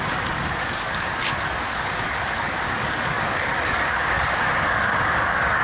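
Steady rain, with a few sharp drop hits near the start and about a second in, and a car's tyres hissing on the wet road as it approaches, growing louder through the second half.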